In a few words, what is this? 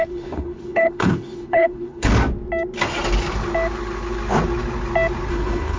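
heart monitor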